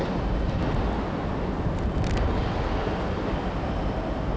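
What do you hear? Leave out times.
Ambient noise of an open-air railway station platform: a steady deep rumble.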